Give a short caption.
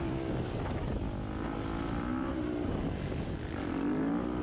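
Dirt bike engine revving hard and easing off again and again, its pitch climbing and dropping through the gear changes, heard from on the bike.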